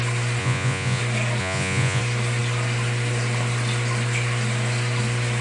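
Aquarium pump humming steadily, a deep mains hum over a faint hiss of moving water.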